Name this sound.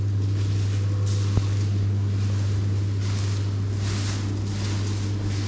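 hum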